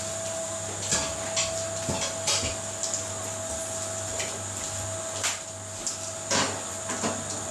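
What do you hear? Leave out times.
Newborn smooth fox terrier puppies nursing and shuffling against their mother: scattered small clicks and rustles.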